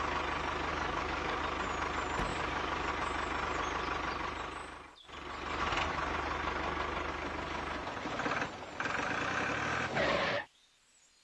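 Tractor engine running steadily with a low rhythmic chug. It dips for a moment about halfway through and cuts off near the end.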